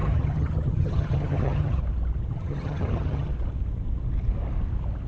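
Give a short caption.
Wind buffeting an action camera's microphone: a steady low rumble.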